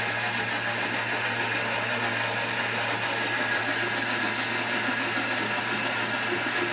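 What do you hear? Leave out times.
Thermomix food processor running steadily at full speed, a constant motor hum with a whirring rush on top, blending apples into a smooth purée.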